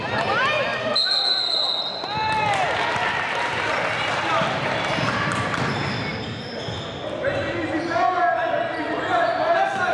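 Basketball game in a gym: sneakers squeaking on the hardwood court and a ball bouncing. A referee's whistle gives one short blast about half a second in, and players' voices call out near the end.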